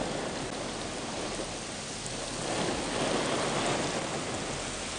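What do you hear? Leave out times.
Heavy thunderstorm rain. It is first heard from a moving car, with a low road rumble under the rain.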